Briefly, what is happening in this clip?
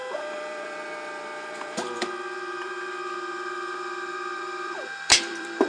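Home-built automated ribbon cutter running a cycle.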